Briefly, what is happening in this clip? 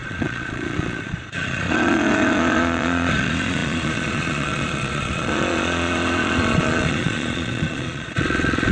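Dirt bike engine being ridden hard, revving up and easing off again and again as the rider works the throttle, with a few sharp knocks along the way.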